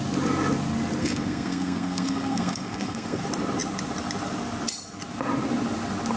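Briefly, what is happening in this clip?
Small scattered metallic clicks and scrapes of steel tweezers working driver pins out of a lock's pin chambers, over a faint steady hum.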